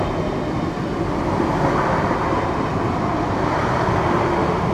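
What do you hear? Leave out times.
A DM'90 diesel multiple unit passing over the level crossing.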